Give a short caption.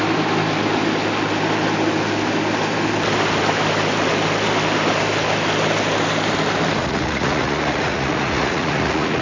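Outboard motor of a small fishing boat running steadily under way, with a constant low hum over a rush of wind and water.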